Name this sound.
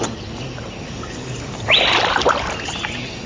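water splash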